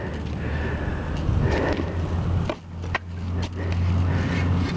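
A steel shovel blade scraping and chopping into sandy soil in a hole: several short scrapes and thumps a second or so apart, over a steady low hum.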